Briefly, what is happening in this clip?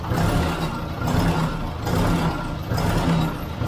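Ford 600 tractor's four-cylinder gasoline engine idling on a newly fitted aftermarket carburetor, with an even rhythmic pulse in its running.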